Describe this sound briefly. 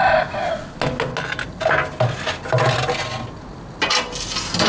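Chickens calling.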